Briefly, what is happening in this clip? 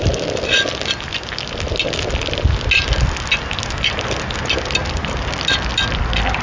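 A utensil clicking and tapping irregularly against a cast-iron pot-lid griddle as spaghetti is lifted and spread out, over faint sizzling from the still-hot pan.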